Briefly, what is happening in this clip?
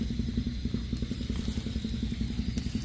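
An engine idling steadily, an even, rapid low pulsing.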